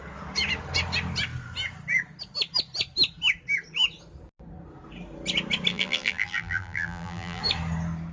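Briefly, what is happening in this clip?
Caged greater green leafbird (cucak hijau) singing: bursts of rapid, high chattering trills and chirps, about five phrases separated by short pauses.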